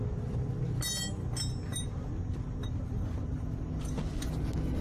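Metal parts and tools clinking while the drive shaft's universal joint is refitted: three sharp clinks with a short metallic ring, about a second in and then about half a second apart, then a few lighter taps near the end.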